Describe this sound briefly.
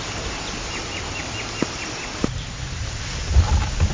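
Marinated boneless mutton frying in a big kadai of hot sesame oil, with a loud, steady sizzle and bubbling.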